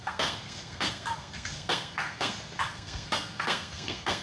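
Table tennis rally: a celluloid ball clicking sharply off paddles and the table, a quick run of knocks every quarter to half second.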